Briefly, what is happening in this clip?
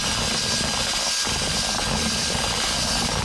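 Electric drill driving a whisk-type groundbait mixer, running at speed and churning wet groundbait in a plastic bucket. It starts abruptly.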